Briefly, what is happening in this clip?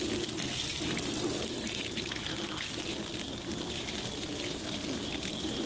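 Steady spray of water from a hose-fed dog washing wand hitting a cyanotype print inside a plastic bucket, rinsing out the leftover chemistry, with water spilling out of the bucket.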